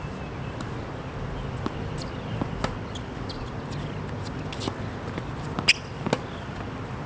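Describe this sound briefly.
Tennis rally on a hard court: sharp pops of rackets striking the ball and the ball bouncing, coming at irregular intervals over steady low background noise.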